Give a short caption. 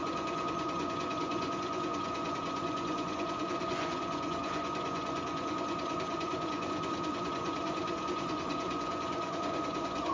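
CNY E960 computerised sewing and embroidery machine sewing a test stitch through fabric at a steady speed.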